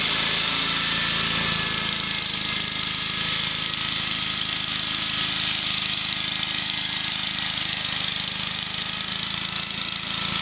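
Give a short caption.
Gasoline engine of a walk-behind two-wheel tractor with a front rotary brush mower running steadily while mowing through brush and dead leaves.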